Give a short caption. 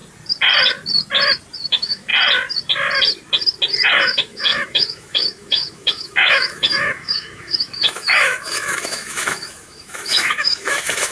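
White-breasted waterhen calling.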